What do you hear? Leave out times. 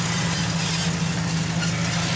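Jeep Wrangler engine idling steadily, a constant low hum, with a few faint clicks over it.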